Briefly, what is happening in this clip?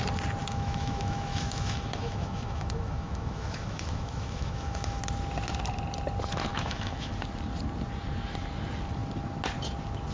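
Wood fire crackling under a cast-iron kazan: irregular sharp pops and clicks, a few louder ones standing out, over a faint steady high tone.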